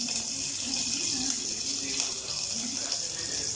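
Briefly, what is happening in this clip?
Curry leaves and mustard seeds sizzling steadily in hot coconut oil in a pot, with a few faint clicks.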